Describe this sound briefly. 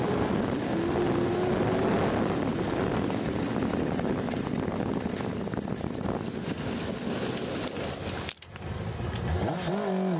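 Kawasaki ZX-6R inline-four motorcycle engine in a homebuilt buggy under way.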